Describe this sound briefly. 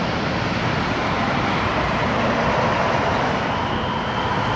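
Airbus A340-600's four Rolls-Royce Trent 500 turbofans on final approach, passing low overhead.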